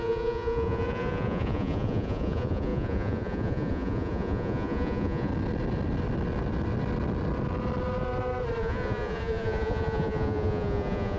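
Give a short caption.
2020 Yamaha R6 inline-four engine at racing speed, heard onboard with heavy wind rush.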